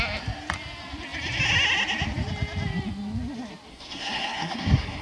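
A herd of goats and kids bleating, several calls overlapping. A long, high, wavering bleat comes about two seconds in and another near four seconds.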